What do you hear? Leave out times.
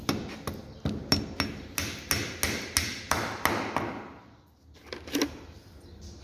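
A steel hammer with a wooden handle driving wooden dowels into glued holes in wooden table slats.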